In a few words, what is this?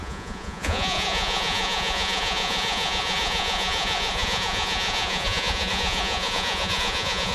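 tractor engine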